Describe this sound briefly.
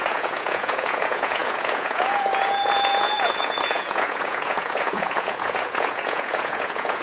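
Concert audience applauding steadily.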